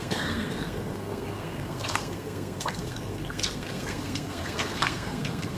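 Water dripping and trickling in an indoor baptismal pool, with a scattering of small irregular drips and splashes as people move through the water.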